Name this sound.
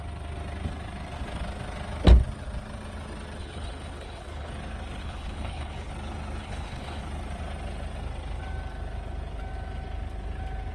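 diesel engine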